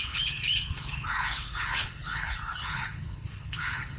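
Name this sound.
bird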